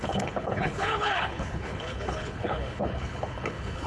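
A man's short shouted calls, their pitch rising and falling, over outdoor noise, with a few sharp knocks and thuds as a service dog scrambles over a wooden wall obstacle.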